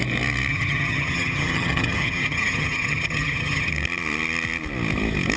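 KTM racing quad's engine running, its revs rising and falling unevenly, over a steady low hum. A few sharp knocks come near the end.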